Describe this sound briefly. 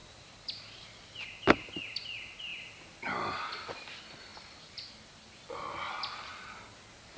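Woodland ambience of birds calling.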